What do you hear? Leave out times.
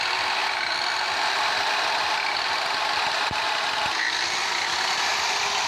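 INGCO corded circular saw running at full speed with no load, the blade spinning freely in the air: a loud, steady motor whine.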